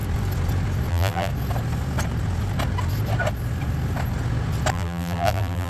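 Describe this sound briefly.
Backhoe engine running steadily under load while the bucket digs, with frequent sharp metal clanks and knocks from the bucket and arm.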